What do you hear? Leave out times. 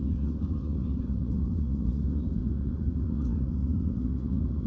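Intercity coach bus driving: a steady low rumble of engine and road noise, with a few faint clicks and rattles.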